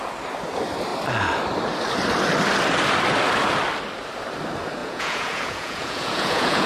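Small surf washing up over the shallows at the waterline, swelling loudest about three seconds in and again near the end, with wind buffeting the microphone.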